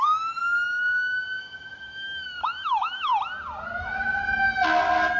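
Fire truck siren winding up into a wail, switching to a fast yelp about three seconds in, then back to a wail. About five seconds in the truck's air horn blasts twice with a short gap, over the siren as it slowly drops in pitch.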